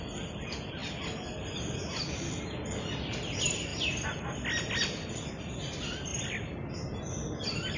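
Small birds chirping and twittering, many quick high calls overlapping, busiest and loudest around the middle, over a steady low background hiss.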